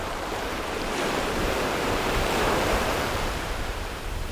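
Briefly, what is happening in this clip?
Sea waves washing up on a beach.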